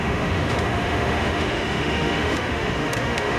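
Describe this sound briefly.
McDonnell Douglas MD-90 airliner's rear-mounted jet engines at takeoff thrust during its takeoff roll.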